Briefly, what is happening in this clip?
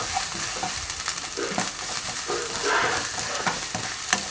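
Chopped onions sizzling as they sauté in oil in a nonstick kadai, stirred with a spatula that clicks and scrapes against the pan now and then.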